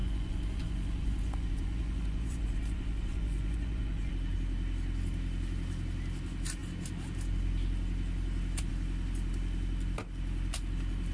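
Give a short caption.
A large knife chopping through barracuda steaks on a wooden cutting board.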